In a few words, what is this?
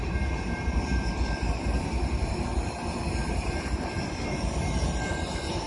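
freight train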